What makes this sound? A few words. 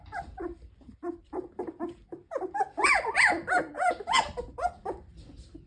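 puppy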